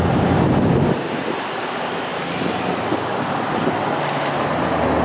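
Road traffic driving over a railroad crossing: engines and tyre noise from cars and trucks, including a pickup towing a round baler. A low engine hum drops away suddenly about a second in and returns near the end.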